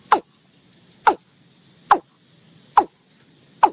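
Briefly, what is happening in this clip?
Male watercock calling.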